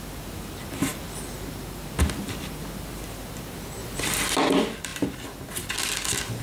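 A few small clicks and scrapes of a needle being worked into the flat channels of a small plastic MQS automotive connector to release a crimped pin's locking tab, with a louder burst of rustling and scraping about four and a half seconds in.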